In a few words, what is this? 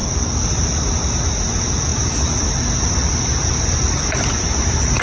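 ratchet wrench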